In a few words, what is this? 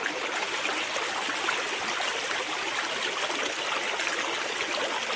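river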